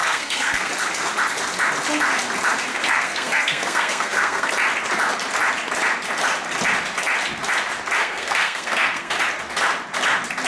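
Audience applauding, the clapping falling into a more regular beat near the end.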